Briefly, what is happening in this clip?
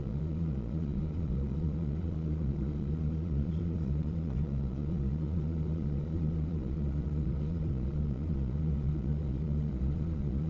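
Steady low roar of an Airbus A319's jet engines and rushing air, heard inside the cabin during the climb after takeoff.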